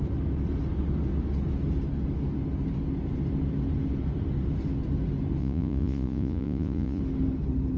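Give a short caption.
Scania OmniLink single-deck bus heard from inside the saloon on the move: steady engine drone and road rumble.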